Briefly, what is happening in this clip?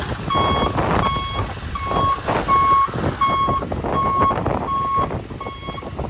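A truck's reversing alarm beeping.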